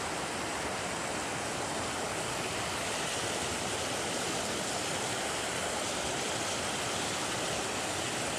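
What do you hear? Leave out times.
Rocky freshwater stream pouring over boulders in a small whitewater cascade: a steady, unbroken rush of water.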